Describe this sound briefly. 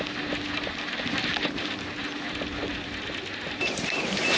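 A cast with a baitcasting rod and reel: sharp clicks from the reel.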